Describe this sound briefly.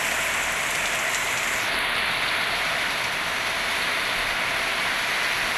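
Heavy rain pouring onto a wet paved road, a dense, steady hiss.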